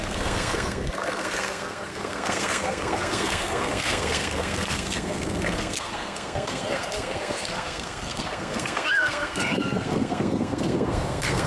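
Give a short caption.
Shallow water sloshing around a person wading, with wind on the microphone and faint voices of other swimmers.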